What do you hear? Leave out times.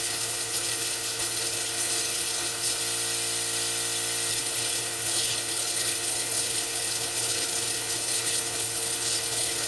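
Venturi coolant evacuation tool running on compressed air: a steady rush of air with a constant hum as it pulls the cooling system down to vacuum.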